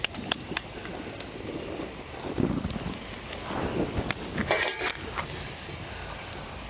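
Dhapate (spiced multigrain puris) deep-frying in hot oil in a kadhai: steady sizzling with scattered crackles. About four and a half seconds in comes a short metallic scraping clatter as the slotted spoon works in the pan.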